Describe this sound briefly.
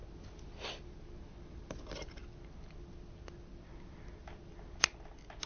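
Scattered light clicks and taps of small model-boat fittings and tools being handled on a worktable.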